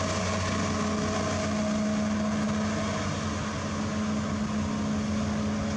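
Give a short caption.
CAT 336D2 hydraulic excavator's diesel engine running steadily as it loads a dump truck.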